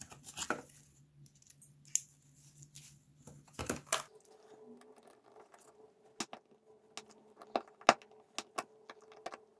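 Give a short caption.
Irregular scraping, clicks and taps of a metal pick and small hand tools working on a buried, badly corroded 1930 Coca-Cola pencil sharpener, with crinkling of gloved hands and newspaper.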